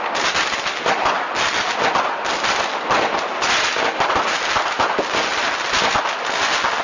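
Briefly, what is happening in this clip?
Fireworks going off in a dense, rapid string of sharp cracks and pops, with no pause.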